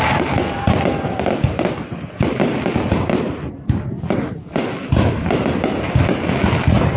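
Aerial fireworks display: shells bursting in a rapid, irregular string of sharp bangs over a continuous crackling hiss. The hiss dips briefly about three and a half seconds in while the bangs go on.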